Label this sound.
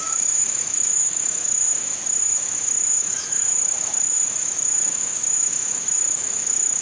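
insect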